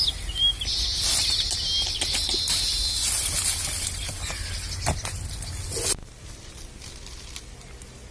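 Leaves and stems of a stinking passionflower vine rustling and crackling with scattered sharp snaps as fruit is picked by hand. The sound drops off abruptly about six seconds in, leaving a fainter rustle.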